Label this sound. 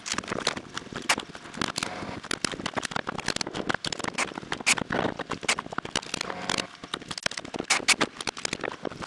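nail gun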